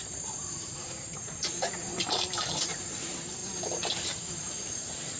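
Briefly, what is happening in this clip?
Cattle drinking water from a plastic paint bucket: scattered small sips and splashes of water over a steady high hiss.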